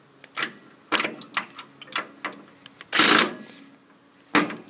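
Scattered light clicks and taps of a screwdriver bit being lined up on, and working at, the handle screws of a plastic microwave door, with a brief louder burst of noise about three seconds in.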